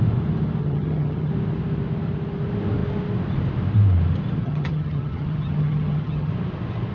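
Steady engine and road rumble heard from inside the cabin of a moving road vehicle, with one low thump a little past halfway.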